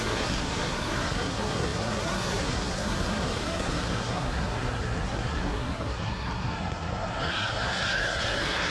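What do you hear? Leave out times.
Sodi RT8 rental kart engine running hard at racing speed under a dense low rumble, its note rising and falling as the revs change.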